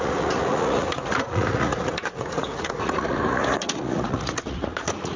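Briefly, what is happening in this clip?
Skateboard wheels rolling on a concrete skatepark surface, with repeated sharp clacks of tail pops and board landings.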